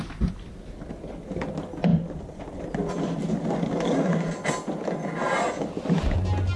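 Wooden boards being handled on a workbench: a few sharp knocks and clatters of the boards against the bench and each other, with rustling in between. A low steady hum comes in near the end.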